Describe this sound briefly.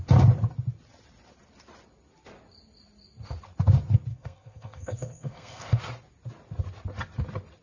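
Hands tossing salted jackfruit bulbs in a plastic tub, the pieces rustling and clicking. Later, handfuls of the bulbs are squeezed and pressed down into a plastic jar with dull thumps.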